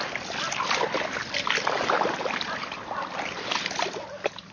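Footsteps wading through shallow water over soft mud, an irregular run of splashes and squelches that dies down near the end.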